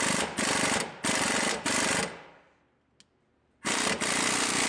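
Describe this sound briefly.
Impact wrench hammering in repeated bursts as it drives the screw of a C-frame ball joint press, pushing the old lower ball joint out of the control arm.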